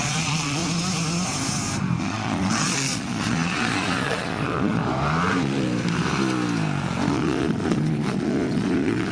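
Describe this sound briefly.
Motocross bikes' engines revving on the track, several at once, the pitch rising and falling as the riders open and close the throttle.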